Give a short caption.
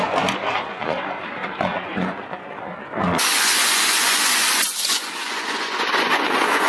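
Storm noise: a rough rushing sound with many crackles and knocks.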